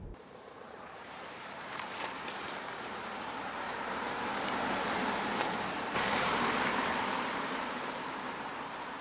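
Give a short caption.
Mazda CX-5 SUV with the 2.2-litre Skyactiv-D four-cylinder diesel driving by: tyre and engine noise swells as it comes near and fades as it drives away.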